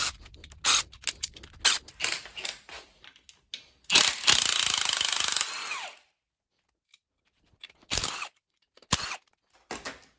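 Hand-held power tool loosening the side bolts of an engine block's main bearing caps: a string of short trigger bursts, then one run of about two seconds, then a few more short bursts near the end.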